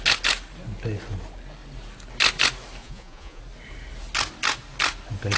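Still-camera shutters clicking in quick runs: four fast clicks at the start, two more about two seconds in, and a scatter of single clicks in the last second and a half, over low murmured voices.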